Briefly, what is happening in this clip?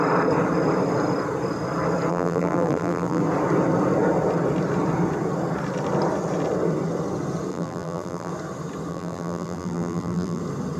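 Steady low drone of distant engine noise that swells and eases a little.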